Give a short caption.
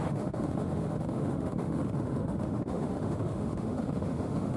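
Steady rushing noise of a Toyota 4Runner driving on a rain-soaked road through a thunderstorm: tyre spray, rain and wind noise heard from inside the truck.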